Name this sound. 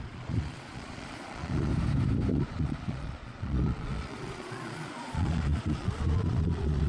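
wind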